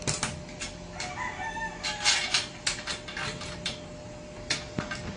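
Scattered light clicks and knocks of a mirror stand's metal frame and bolt being handled as a plastic knob is screwed on loosely by hand. About a second in, a short pitched call sounds faintly in the background.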